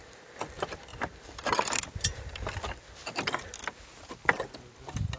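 Footsteps on loose, flat rock scree: irregular clinks and clatters of stone slabs shifting underfoot, with a low thump near the end.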